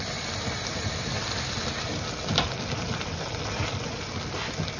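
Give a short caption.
Corned beef and cabbage stew simmering in a frying pan: a steady sizzle with an occasional small pop.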